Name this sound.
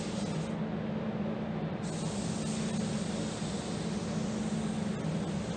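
spray gun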